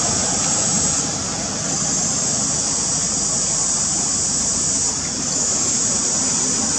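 Steady outdoor background noise: a low rumble with a high, continuous hiss-like drone that dips briefly about a second in and again near five seconds in. No monkey calls are heard.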